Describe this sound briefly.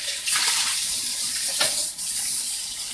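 Kitchen tap running steadily.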